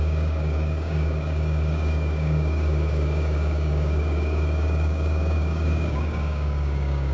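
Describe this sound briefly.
BMW K1100LT's inline four-cylinder engine and wind noise heard from the rider's seat while riding.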